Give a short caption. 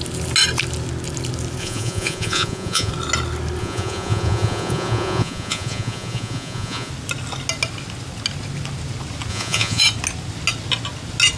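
Metal serving spoons and a ladle clinking against ceramic plates and bowls while food is dished out: scattered single clinks.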